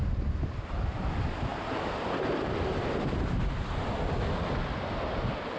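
Sea waves breaking and washing over shoreline rocks, with wind rumbling on the microphone. A wave surges loudest about halfway through, then its foam washes back.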